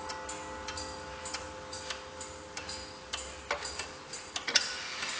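Junghans wall clock movement ticking steadily, a little under two ticks a second, while the ringing of its last strike fades away over the first few seconds. A couple of sharper clicks come near the end as the minute hand is pushed by hand toward the hour.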